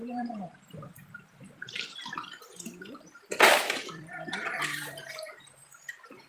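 Shallow river water running, with one loud splashing scrape about three seconds in as a shovel scoops a load of gravel from the riverbed for the sluice box.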